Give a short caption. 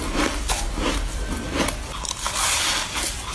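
Close-up bites into powdery, snow-like frozen ice, one after another, each a squeaky, crackling crunch.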